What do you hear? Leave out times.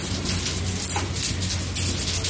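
Soft, irregular wet clicks and taps as sticky seitan bacon strips are picked up and shifted about on a ceramic plate by hand, over a steady low hum.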